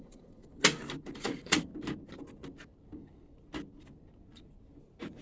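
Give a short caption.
Irregular clicks, taps and knocks of plastic and metal printer parts being handled and fitted into a printer chassis, in a small room.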